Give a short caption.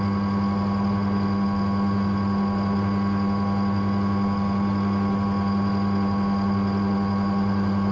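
Mosquito XE285 ultralight helicopter running steadily on the ground, its engine and turning rotor holding one constant speed with a strong steady hum.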